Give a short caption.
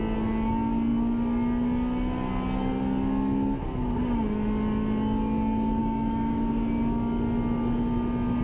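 Honda Civic EG6 SiR's B16A 1.6-litre VTEC four-cylinder engine under hard acceleration on track, heard from inside the stripped-out cabin.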